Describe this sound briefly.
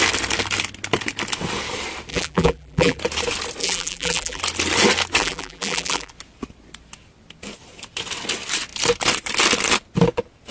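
Small plastic bags of fuse beads crinkling and rustling as they are handled and shifted around in a cardboard box, the sound coming and going with short silent breaks.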